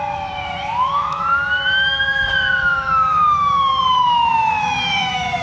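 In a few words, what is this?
fire truck siren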